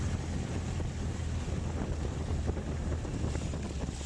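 Motorized outrigger boat running through choppy water: a steady low engine drone under wind buffeting the microphone and the splash of waves and spray off the bow.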